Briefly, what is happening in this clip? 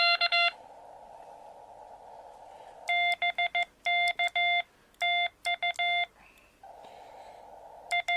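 Morse code (CW) from a Xiegu X-6100 ham transceiver's speaker: a single steady beep keyed on and off in quick dits and dahs, in runs of characters with short pauses between. A narrow band of receiver hiss fills the gaps between signals at some moments and drops out at others.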